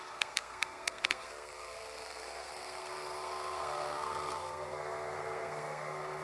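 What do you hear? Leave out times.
A few sharp clicks.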